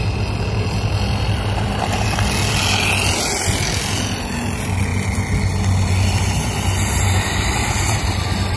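Radio-controlled motorcycle driving on asphalt, its motor whining high and sliding up and down in pitch with the throttle, over a steady low rumble.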